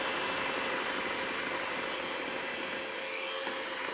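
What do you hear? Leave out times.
Electric hand mixer running at a steady speed, its beaters whipping eggs and sugar in a plastic bowl: a loud, even motor whine.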